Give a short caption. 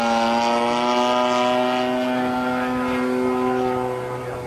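Radio-controlled Edge 540 aerobatic model plane's engine and propeller running in flight, a steady buzzing note that swells and fades as the plane moves about the sky.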